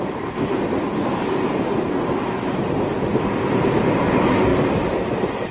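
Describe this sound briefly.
A Tobu Skytree Line electric commuter train running through the station without stopping. Its wheels and motors grow louder as the cars pass close by.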